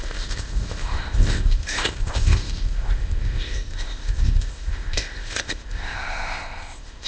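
Wind and handling noise on a chest-worn camera's microphone: a steady low rumble with light rustling and a few soft knocks, and no clear metal-detector tone.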